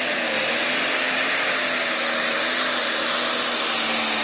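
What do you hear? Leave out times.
Turbocharged diesel engine of a Light Pro Stock pulling tractor, an International 7220, running flat out under full load as it drags the weight sled, with a high whine over the engine note.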